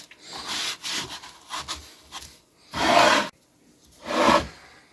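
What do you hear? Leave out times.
A sponge rubbing a liquid finish over MDF boards in quick back-and-forth strokes.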